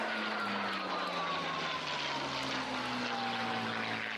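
Hispano Buchon's Rolls-Royce Merlin V12 engine and propeller at high power in a fast diving pass, the engine note falling steadily in pitch as it goes by.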